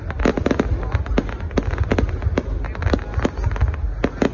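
Aerial fireworks display bursting in a rapid, irregular string of sharp bangs, several a second, over a steady low rumble.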